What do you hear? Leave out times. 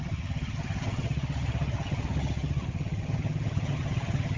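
An engine running steadily close by with an even low throb.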